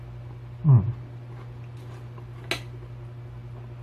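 A brief vocal sound from the eater, falling in pitch, about a second in, then a single sharp clink of a metal spoon against a ceramic cereal bowl near the end.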